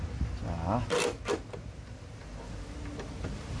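Cordless drill-driver on the self-tapping screws that hold a steel reinforcement plate over a car's door-check mounting panel: two sharp clicks about a third of a second apart as the screws are checked for tightness.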